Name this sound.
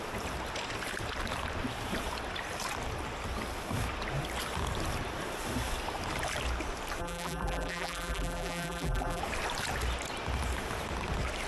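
kayak paddle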